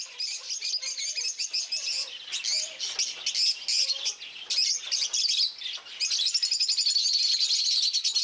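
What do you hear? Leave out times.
Flock of rosy-faced lovebirds chattering, a dense high twittering.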